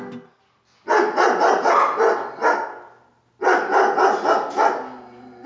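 Runs of quick, repeated canine barks, about four a second, in two long bursts with a short pause between and another beginning near the end.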